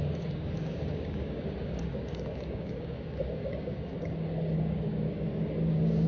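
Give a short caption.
A distant engine droning steadily.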